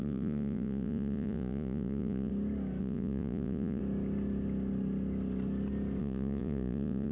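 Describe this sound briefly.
Can-Am Renegade 800 ATV's V-twin engine running under way, its pitch mostly steady with slow changes in throttle.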